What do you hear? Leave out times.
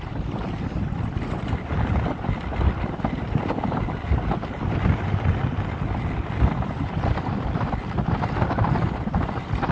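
Wind buffeting the microphone on a moving motorcycle, mixed with the motorcycle's steady engine and tyre noise.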